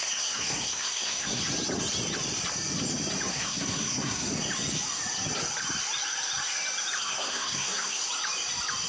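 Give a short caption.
Tropical rainforest dawn chorus: a steady high insect drone.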